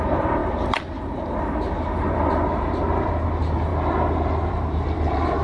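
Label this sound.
softball bat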